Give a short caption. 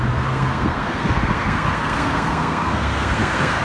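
Steady city road traffic: cars passing on a street.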